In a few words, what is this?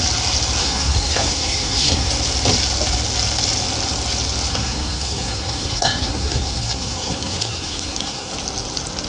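frying food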